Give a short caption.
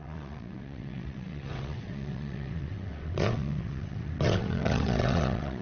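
Racing ATV engines revving hard as quads pass, the pitch rising and falling as riders accelerate and shift.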